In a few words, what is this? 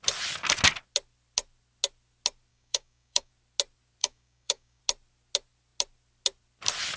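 clock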